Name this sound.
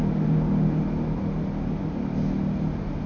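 background hum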